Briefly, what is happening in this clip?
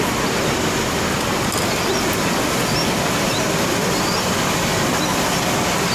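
Steady low outdoor rumble, with small birds chirping faintly now and then.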